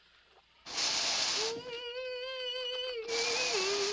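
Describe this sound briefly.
A high voice humming two long, wavering notes around a thermometer held in the mouth, with short bursts of hissing breath between and after them.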